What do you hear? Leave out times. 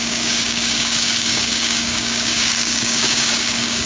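Sliced zucchini and yellow squash sizzling in oil in a nonstick frying pan as they are stirred with a silicone spatula. The sizzle is steady, with a constant low hum beneath it.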